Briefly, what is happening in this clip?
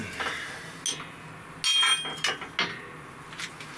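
Several short, sharp metallic clinks and knocks of steel parts, a suspension control arm and steel pressing cups, being moved about on the steel plates of a hydraulic shop press.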